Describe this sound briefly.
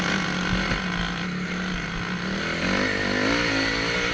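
Honda CRF250R dirt bike's four-stroke single-cylinder engine running while being ridden, the pitch rising and falling with the throttle.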